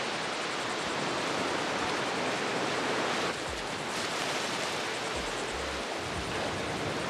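Ocean surf washing steadily onto the beach, with a few low wind thumps on the microphone in the second half.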